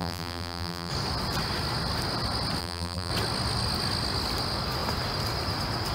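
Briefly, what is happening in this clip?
Insect chorus in summer woodland, a steady unbroken high-pitched trill.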